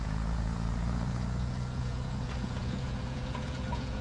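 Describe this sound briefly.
Case 830 tractor engine running steadily under load while it drives a snowblower through drifted snow.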